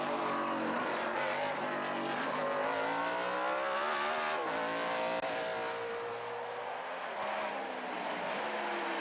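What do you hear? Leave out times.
NASCAR stock car's V8 engine at racing speed, its note falling and rising again and again as the driver lifts, brakes and accelerates through the gears.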